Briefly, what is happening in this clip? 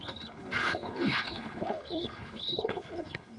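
Pigeons cooing in a coop.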